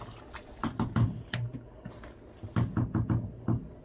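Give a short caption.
Pot of spinach soup with meat and fish simmering: thick bubbles pop in quick clusters of several at a time over a soft hiss.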